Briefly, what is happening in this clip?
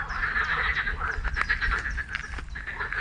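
Chorus of many frogs calling from a marshy pond: a dense, continuous chattering croak of overlapping pulsed calls.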